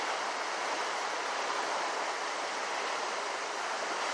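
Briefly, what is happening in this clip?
Creek water rushing steadily, an even hiss with no break.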